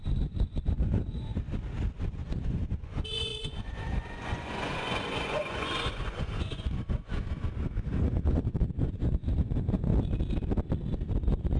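Riding noise from a moving scooter in city traffic: a dense, buffeting rumble of wind and road noise with surrounding vehicles. A short vehicle horn toot sounds about three and a half seconds in.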